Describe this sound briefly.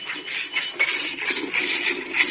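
Hand milking: jets of milk squirted in quick alternating spurts into a steel bucket, hissing and splashing into the frothy milk already in the pail.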